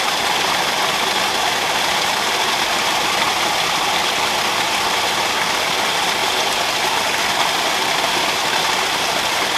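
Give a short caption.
Water flowing steadily, a constant rushing noise with no breaks.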